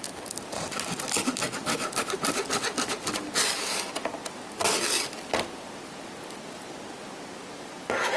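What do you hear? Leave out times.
A person chewing a bite of salami pizza up close: runs of small clicking, crackling mouth noises in two stretches, with a few short, louder bursts of noise in between.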